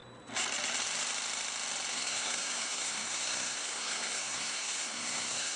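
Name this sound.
jigsaw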